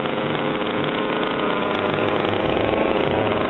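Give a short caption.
HPI Baja 5B SS RC buggy's tuned two-stroke gasoline engine idling steadily with the buggy standing still.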